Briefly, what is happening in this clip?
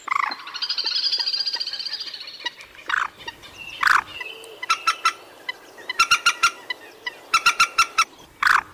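Moorhen calling: many short, sharp clucking notes in irregular runs.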